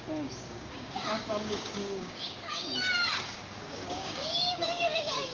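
Children's voices calling and shouting while playing, high-pitched, with the loudest calls about halfway through and again near the end.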